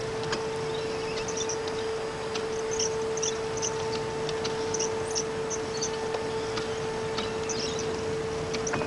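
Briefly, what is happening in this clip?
Battery-electric 5-inch gauge model tramcar running.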